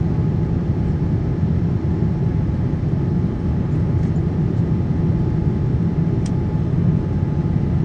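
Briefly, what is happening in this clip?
Steady cabin noise inside a Boeing 787-9 airliner on approach: a deep, even rumble of airflow and the Rolls-Royce Trent 1000 engines, with a faint steady whine above it.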